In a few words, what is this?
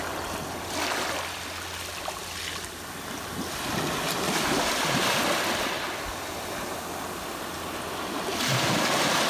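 sea waves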